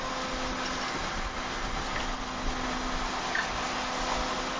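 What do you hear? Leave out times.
Hyundai HX220 tracked excavator running under load as it swings and empties its bucket: a steady diesel-and-hydraulic drone with a constant pitched whine over it.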